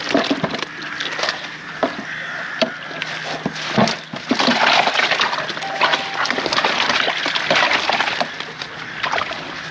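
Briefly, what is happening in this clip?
Water sloshing and splashing in irregular bursts as the day's catch of fish is handled in the water, the fish thrashing.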